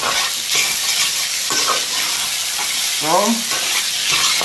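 Fried rice with pineapple sizzling in a stainless steel frying pan while a spatula stirs it, with irregular sharp scrapes and knocks of the spatula against the pan.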